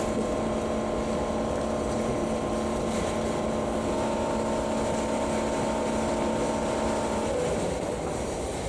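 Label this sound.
diesel locomotive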